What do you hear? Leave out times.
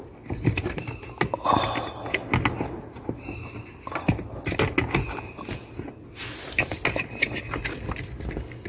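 A new pleated paper cabin air filter being pushed and worked by hand into its tight plastic housing: irregular scraping, crackling and clicking of paper and plastic.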